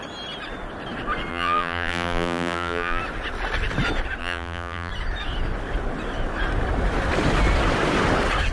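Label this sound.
bird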